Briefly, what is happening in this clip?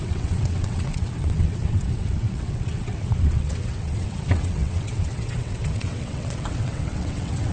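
Steady heavy rain falling on pavement, lawn and stone steps. Scattered sharp ticks of drops strike near the microphone, over a low rumble.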